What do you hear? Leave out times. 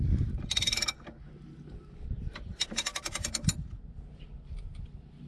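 Socket ratchet wrench clicking in about a dozen short runs of rapid clicks as it is swung back and forth, tightening a nut.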